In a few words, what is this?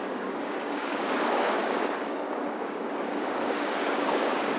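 surf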